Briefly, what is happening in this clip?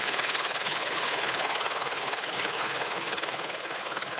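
Eurocopter AS350 B3 Écureuil helicopter flying with a caravan slung from its cargo hook: steady rotor and turbine noise that slowly fades as it moves away.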